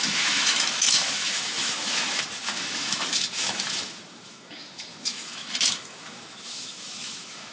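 Hanger hooks clicking and scraping on a metal clothing rail as a quilted jacket is hung up, with the fabric rustling. A sharp click about a second in is the loudest sound. It is followed by quieter rustling and a few light clicks as an empty plastic hanger is pulled off the rack.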